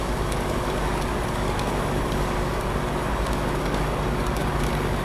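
Jeweler's torch flame hissing steadily on an orthodontic appliance's wire joint while silver solder is melted and built up, with small crackles.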